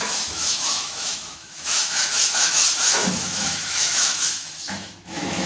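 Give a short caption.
Long-handled floor scrubber scrubbing a tiled floor in quick back-and-forth strokes, a steady scratchy rasp that stops briefly a few times.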